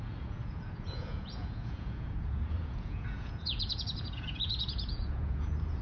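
A songbird singing a rapid trill of short falling notes, two phrases in quick succession, about three and a half seconds in, with a fainter high note a couple of seconds earlier. Under it runs a steady low rumble.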